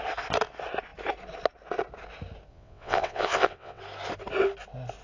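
Camera handling noise in a vehicle cab: the camera scraping, rubbing and knocking against hands, clothing and the console, in irregular scratches and clicks.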